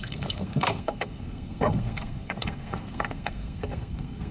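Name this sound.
water pouring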